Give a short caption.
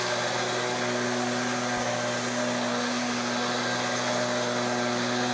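Handheld leaf blower running steadily with a high whine.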